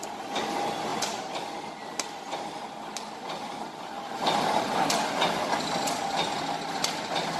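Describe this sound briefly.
Fully automatic wire mesh welding machine running.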